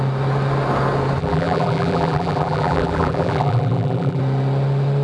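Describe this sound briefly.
Caterham Seven's engine heard from the open cockpit at speed.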